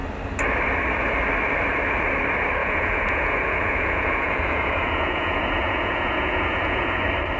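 Icom IC-7600 HF transceiver's speaker hissing with 15 m band noise, cut off above about 3 kHz. The hiss steps up suddenly about three-quarters of half a second in, with a click, as the radio switches from transmit to receive, and then runs on steadily.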